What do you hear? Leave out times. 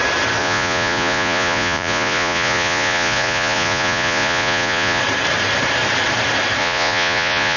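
Handheld hair dryer blowing steadily.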